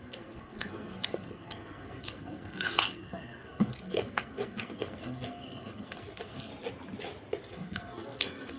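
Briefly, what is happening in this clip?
Close-up chewing and mouth sounds of a person eating soft, saucy mutton fat curry with rice by hand: wet smacking and squishing with many small clicks.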